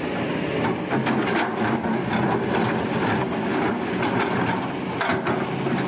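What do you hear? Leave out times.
Kobelco hydraulic excavator digging in rock and gravel: the machine runs steadily while its steel bucket scrapes and knocks against the stone, giving many irregular clanks and crunches.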